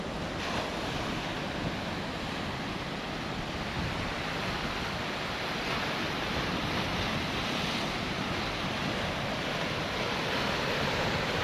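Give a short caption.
Surf breaking and washing onto a sandy beach, with wind rumbling on the microphone.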